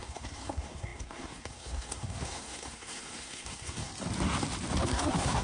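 Handling noise from a woven plastic sack and a mesh net: faint scattered clicks, then louder rustling and knocking in the last second and a half as the net is worked into the open sack to tip frogs in.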